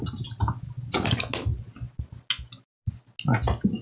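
Papers handled close to a podium microphone: a few faint scattered clicks and rustles, the sharpest about one and a half seconds in, over a low steady hum.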